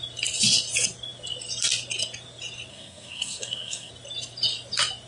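Sheet of paper being folded and creased by hand: faint, scattered rustles and crinkles, with short clusters about a half, one and a half and four and a half seconds in.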